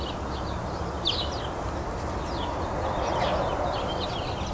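Outdoor ambience of small birds chirping in many short, quick calls over a steady low rumble.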